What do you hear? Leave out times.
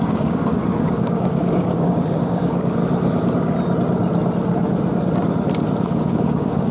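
Outboard motor of a small inflatable boat running steadily underway, an even hum with no change in speed.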